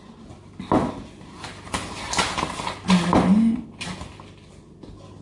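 Handling noises at a table as a paper instruction leaflet is picked up and read: a sharp knock about half a second in, paper rustling, a second knock about halfway through, and a brief hummed 'mm' from the reader.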